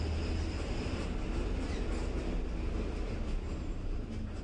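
Diesel engine of a state-transport bus running under way, heard from inside the driver's cabin as a steady low drone with road noise and body rattle.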